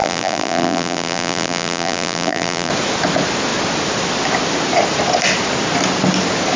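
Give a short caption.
Light clicks and small taps from fingers turning and seating the front lens parts of a Minolta Hi-Matic 7s rangefinder camera. They come at irregular intervals, with a handful of sharper clicks among the softer ticks.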